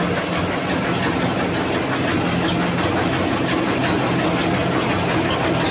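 Mini rice mill running steadily while paddy is fed into its hopper: a constant machine drone with a low hum and scattered short ticks over it.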